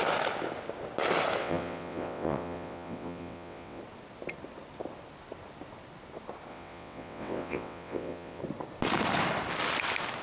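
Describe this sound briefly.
Fireworks and firecrackers going off at a distance: scattered sharp pops and crackles.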